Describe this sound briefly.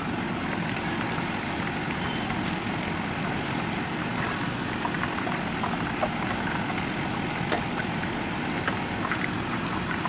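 Chicken wings frying in hot oil in a pan: a steady sizzle with scattered sharp crackles and pops.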